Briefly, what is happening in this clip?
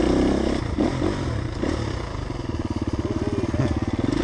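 Enduro dirt bike engine running at low speed along a dirt track, the revs rising and falling with the throttle.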